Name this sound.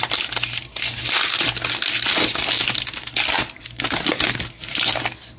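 card pack wrapper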